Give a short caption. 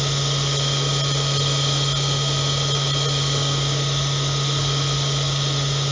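Brushless N2830 motor driving the blower of a 3D-printed ventilator, running steadily at CPAP pressure level 3 with a steady low hum and a high whine.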